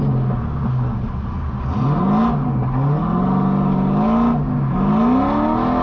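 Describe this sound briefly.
C5 Corvette's LS1 V8 engine pulling away and running at moderate revs.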